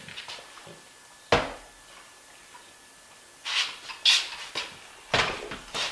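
Wooden knocks and clunks from a cabinet frame being handled and shifted. There is one sharp thump a little under one and a half seconds in, then two clusters of quicker knocks near the end.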